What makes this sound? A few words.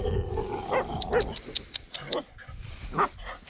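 dog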